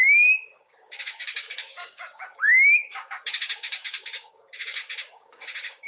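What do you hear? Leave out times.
Male white-rumped shama (murai batu) singing.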